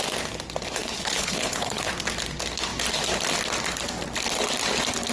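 Shiny foil snack bag crinkling and crackling as both hands pull and twist at its sealed top, trying to tear it open; the bag is tough and does not give.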